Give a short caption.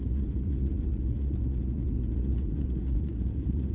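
Boeing 757-200 heard from inside the cabin while on the ground: a steady engine hum and rumble.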